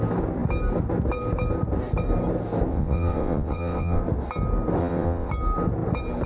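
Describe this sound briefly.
Loud, distorted drumming for a Santali line dance: dense, rhythmic drum strokes.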